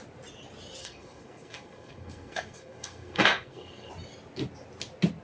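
A deck of Osho Zen tarot cards being shuffled by hand: scattered soft card clicks and taps, with one louder brief swish of cards sliding together about three and a half seconds in.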